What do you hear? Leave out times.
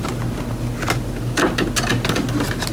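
Paper dollar bills rustling and crackling as they are handled and slipped into a cash envelope in a binder.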